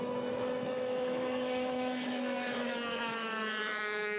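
Outboard engines of several racing hydroplanes running flat out together, a steady high-revving drone of overlapping engine notes. In the second half a second engine's higher note comes in and its pitch slides gently down as the boats go by.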